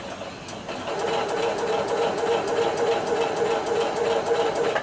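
Singer electric sewing machine stitching through thick layered denim. It runs with a steady whir and a light, regular ticking, picking up about a second in and stopping just before the end.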